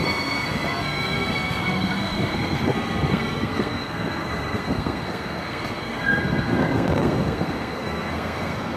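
Hudson-Bergen Light Rail electric light rail train running at a street-level station: a steady low rumble with a thin, high, steady whine, swelling briefly about six and a half seconds in.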